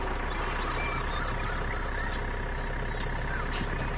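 A heavy truck's engine running steadily with a low rumble, with short rising-and-falling whistles over it.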